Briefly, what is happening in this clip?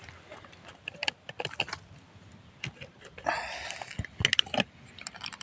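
Footsteps and rustling on dry leaf litter and twigs, many small irregular clicks and crackles.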